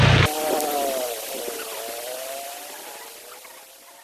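A loud rush of noise with a low hum stops abruptly about half a second in. After it, a faint engine hum dips and then rises in pitch, fading away.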